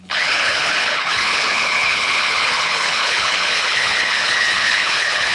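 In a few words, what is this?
food chopper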